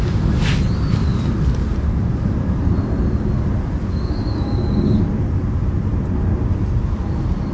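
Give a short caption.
Wind buffeting the camera microphone outdoors: a steady low rumble.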